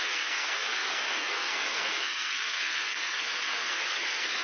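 Stream water running over the rock slabs at the falls: a steady, even rush of water, mostly high-pitched.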